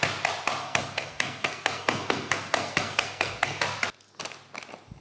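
Nuts being crushed by quick, even pounding: a rapid series of sharp knocks, about five or six a second, that stops about four seconds in.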